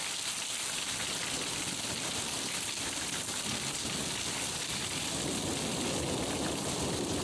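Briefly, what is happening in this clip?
Heavy summer-storm rain pouring steadily onto a paved, flooded square, a dense even hiss.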